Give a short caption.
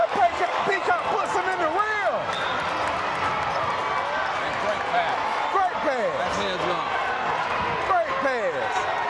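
Indoor basketball game on a hardwood court: sneakers squeaking and the ball bouncing amid a loud, continuous crowd din of shouts and cheers that never lets up.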